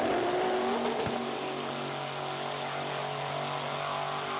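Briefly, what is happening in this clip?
Drag race launch.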